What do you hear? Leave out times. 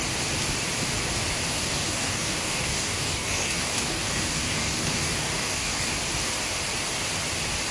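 Heavy monsoon rain falling steadily.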